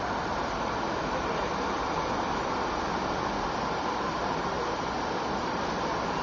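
Steady roar of ocean surf, an even hiss with no separate wave breaks.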